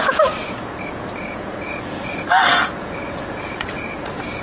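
A woman's short pained cries at the start and again a little before the midpoint, over crickets chirping steadily. A single sharp click comes about three and a half seconds in.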